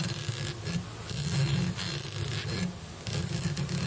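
Holographic mylar tinsel rubbing through fingers under tension as it is wrapped around a fly hook shank: a rustling stroke about once a second, four in all.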